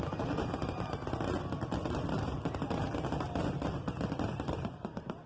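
Fireworks barrage: many aerial shells bursting in quick succession, a dense rapid run of bangs and crackles that thins to a few separate reports near the end.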